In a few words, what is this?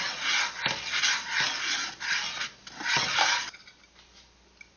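spatula stirring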